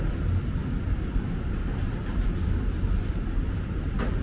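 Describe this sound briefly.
Steady low rumble of a train.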